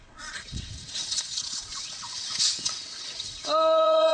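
A woman's long, loud call of "Oh", starting near the end and held on one steady pitch before it begins to fall. Before the call there is only a faint high background hiss.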